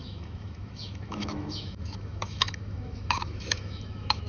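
Steel spoon scraping thick mint chutney paste out of a steel mixer-grinder jar into a ceramic bowl, with several sharp clinks of the spoon on the jar and bowl in the second half.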